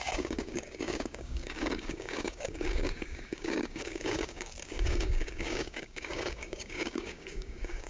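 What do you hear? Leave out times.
Close-miked chewing of powdery freezer frost (humidifier freezer frost): a dense run of irregular crisp crunches.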